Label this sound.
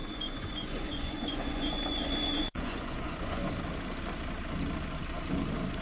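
dump truck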